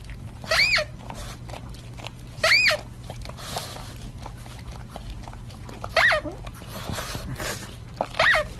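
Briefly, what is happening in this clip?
Short squeaky chirps from a tablet game, all with the same rising-and-falling shape, about eleven of them spread out, set off as a pug noses and paws at the touch screen. Between them come soft taps and nose noises from the pug.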